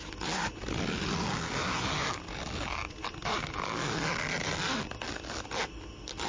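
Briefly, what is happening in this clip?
Zipper of a zip-around leather ear-cleaning kit case being drawn along close to the microphone, with scraping and rubbing of the case. It comes in long stretches broken by short pauses.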